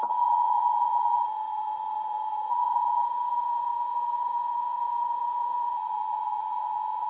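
Emergency Alert System two-tone attention signal: two pitches sounding together, steady and unbroken, played through a television's speaker. It marks an Emergency Action Notification interrupting the broadcast.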